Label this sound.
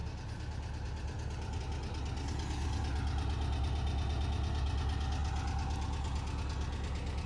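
van engine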